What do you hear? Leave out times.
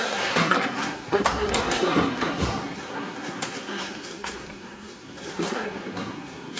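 Goats feeding at metal headlock barriers in a barn, the steel rails and yokes clattering and knocking as the animals push and pull their heads, with some goat calls.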